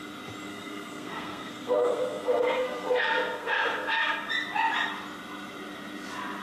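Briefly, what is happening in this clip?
Dogs barking intermittently, in short single barks and quick clusters of several, over a faint steady hum.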